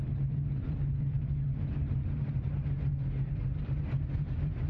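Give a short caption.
Vehicle engine idling: a steady low rumble that holds an even pitch, with no revving.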